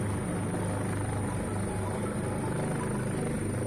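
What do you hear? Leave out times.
Helicopter running loud and steady at close range, a dense rotor-and-engine noise with a thin high whine held over it.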